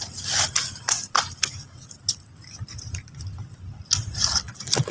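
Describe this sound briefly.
Rustling and scraping of a hand and a stick stirring a pile of weaver-ant brood and dry debris on banana leaves.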